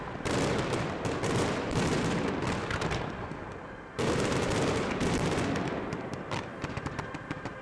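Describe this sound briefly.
A fireworks display going off in a dense barrage: aerial shells bursting in quick succession, loud sharp bangs following one after another, each trailing off briefly.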